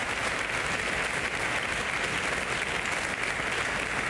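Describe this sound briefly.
A large crowd applauding steadily, a dense patter of many hands clapping.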